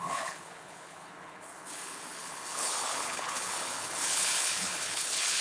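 Rice batter sizzling on a hot, oiled tava as it is poured and spread into a thin round with a ladle; the hiss swells from about two seconds in and stays up.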